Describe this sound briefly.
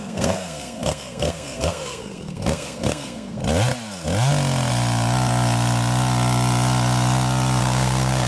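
Echo CS-5100 two-stroke chainsaw running at high revs while cutting through a tree trunk. Between long steady stretches, the engine note repeatedly dips and climbs again as the throttle is eased and squeezed.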